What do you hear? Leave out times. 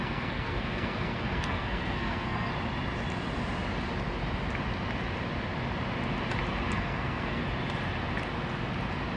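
Steady, even outdoor background rumble, like distant engine noise, with a few faint clicks scattered through it.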